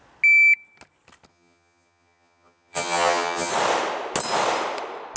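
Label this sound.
pistol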